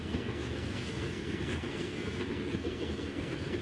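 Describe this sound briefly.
Freight train of coal gondola cars rolling past on a curve, with steady wheel and rail clatter, and faint, high wheel squeal now and then.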